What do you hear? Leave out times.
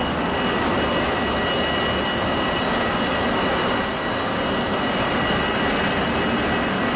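Steady airport apron noise: a continuous roar with several high, steady whining tones from aircraft turbines and ground equipment running near the parked airliner.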